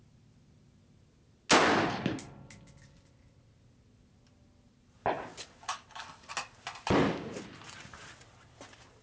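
A 5.56 AR-15 with a 16-inch bull barrel and muzzle brake fires one shot about one and a half seconds in, the loudest sound, with a ringing tail. A few seconds later come a run of sharper cracks and clicks and then another loud report.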